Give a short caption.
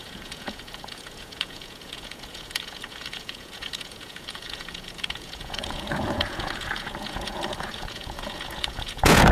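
Underwater ambience picked up by a camera in its housing: a faint water hiss with scattered small clicks and swishing.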